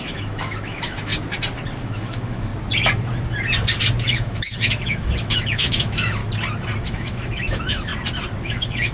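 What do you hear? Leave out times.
Budgerigars chirping.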